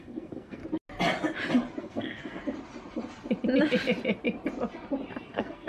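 A woman laughing in short, breathy giggling bursts.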